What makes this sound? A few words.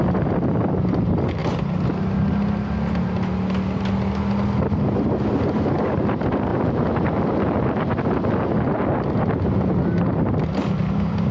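vehicle engine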